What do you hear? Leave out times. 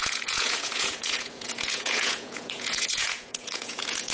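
Foil trading-card pack wrappers crinkling and tearing as packs are handled and ripped open, an irregular run of crackles with a couple of louder sharp rips.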